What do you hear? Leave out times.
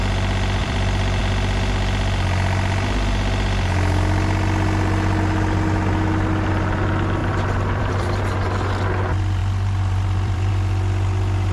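Takeuchi TB235-2 mini excavator's diesel engine running steadily while working, with a faint whine over the engine note.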